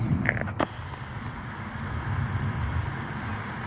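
Steady low outdoor rumble, with a few brief clicks and a short high tone in the first second.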